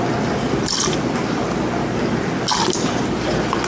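Two short, soft rustling scrapes of gloved hands handling the soap pitcher and containers, about half a second in and again about two and a half seconds in, over faint room tone.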